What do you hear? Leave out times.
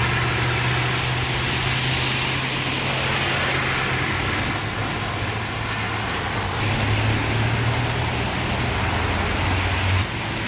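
Cars driving through deep floodwater one after another, tyres sending up hissing sheets of spray over a low engine hum.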